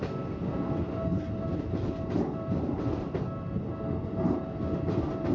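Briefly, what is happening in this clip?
Keikyu New 1000 series electric train passing close by over a level crossing, its wheels clacking over rail joints under a steady rumble. The crossing's warning bell keeps ringing throughout.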